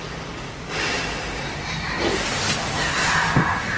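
A person's audible, noisy breath close to the microphone, starting abruptly about a second in and lasting a few seconds.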